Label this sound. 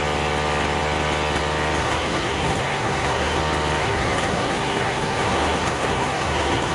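chainsaw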